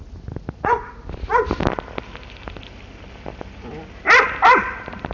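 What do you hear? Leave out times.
A dog barking in play.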